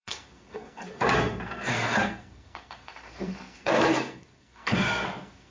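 Black plastic hard-drive enclosure being handled and pried apart by hand: several loud knocks and clatters of the plastic shell, with scraping and rattling between them.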